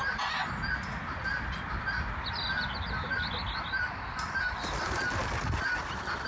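Fowl calling: a short call repeated steadily about twice a second, over a low wind rumble, with a few small-bird chirps around the middle.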